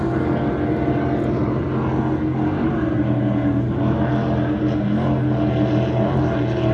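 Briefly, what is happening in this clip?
Racing powerboat engines droning across the water, several engines at once, their pitch shifting slightly as the boats run the course.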